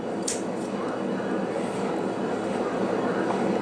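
Chopped red pepper pieces dropped by hand into a mixing bowl: one light tap about half a second in, then soft handling over faint steady room noise.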